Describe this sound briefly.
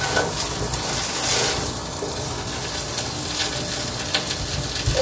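Diced potatoes and carrots frying in oil in a pan, a steady sizzle, with a few short knocks of the spatula.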